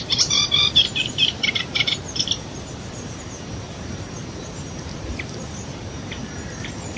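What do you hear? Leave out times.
Warbler singing close by in a reedbed.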